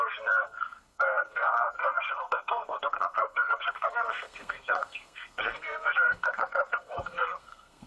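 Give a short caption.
Speech only: a voice talking on without a break, thin-sounding with no bass or top end.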